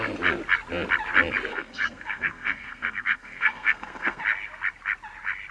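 A flock of flamingos calling: a dense chorus of short calls repeated several times a second, with some lower calls in the first two seconds.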